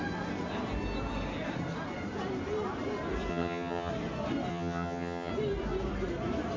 Istanbul, Besşiktaş, dining out
The turkish word KALABALIK is one of the most frequnt ones in use anywhere in Istanbul. It means crowds, accumulation of people, masses, swarming. Here we hear an example of a kalabalık on a thursday night, dining out in Beşiktaş.
23 September 2010, ~22:00